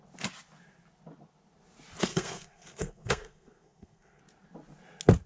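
Handling noises of gear being moved about: a few sharp clicks and knocks and a short scuffing rustle, the loudest knock near the end.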